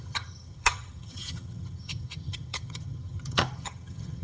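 Scattered light clicks and taps of small papercraft tools and supplies being handled and set down on a cutting mat, over a low steady hum.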